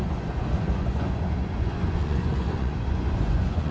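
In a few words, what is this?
freight train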